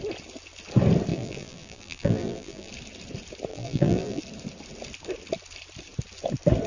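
Water sloshing and gurgling, heard underwater, over a steady hiss, with a swell of gurgling every one to two seconds.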